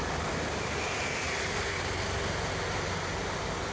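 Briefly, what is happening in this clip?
Mountain stream rushing over boulders, a steady white-water noise.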